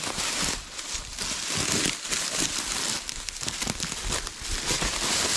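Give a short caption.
Footsteps crunching and crackling through dry grass, leaf litter and sticks, with brush and clothing rustling as someone pushes through the undergrowth.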